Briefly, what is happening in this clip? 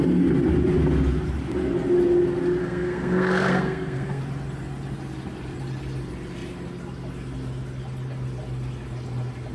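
Steady low hum with a faint watery sound, fitting an aquarium filter running.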